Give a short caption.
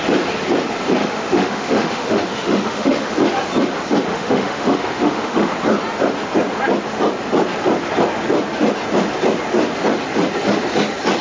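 Steam locomotive working hard at the head of the train.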